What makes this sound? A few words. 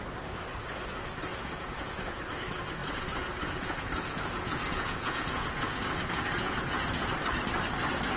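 steam locomotive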